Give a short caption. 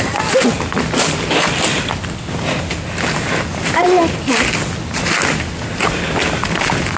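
Footsteps crunching and rustling through dry fallen leaves and twigs, an irregular walking rhythm.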